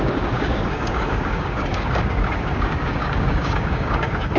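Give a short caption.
Piston engines of a twin-engine propeller airliner running on the ground, their steady noise slowly dying away.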